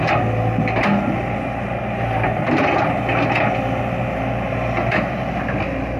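Caterpillar 312B hydraulic excavator's diesel engine running steadily as it digs dry soil, with several sharp clanks from the bucket and its linkage.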